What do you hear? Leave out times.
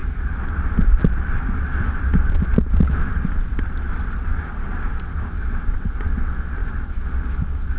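Mountain bike riding fast over a dirt trail: a steady rumble of wind on the handlebar camera's microphone and tyres on dirt, with scattered clicks and rattles from the bike over bumps and gravel.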